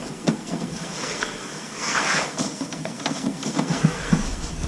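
Light handling noises of a thin aluminium fairing being positioned against the aircraft's aluminium skin: a few soft taps and clicks, with a brief scraping rustle about two seconds in.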